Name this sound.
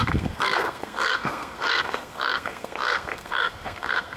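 footsteps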